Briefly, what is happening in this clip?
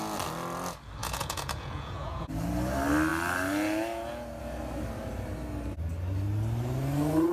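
Performance car engines accelerating hard past the camera, several cars in turn. The pitch climbs through each gear and drops sharply at each upshift.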